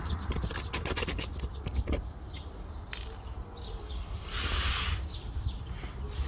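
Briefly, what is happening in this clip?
Scraping with a string of sharp clicks and knocks from hand work on tools and parts.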